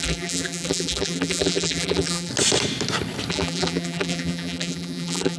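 Handling noise from a handheld camera being moved around: irregular light clicks, taps and rustles, with a sharper click near the middle.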